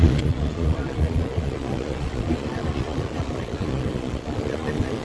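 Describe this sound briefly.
Moving passenger train heard from an open coach doorway: a steady rumble of wheels on the track with rushing air.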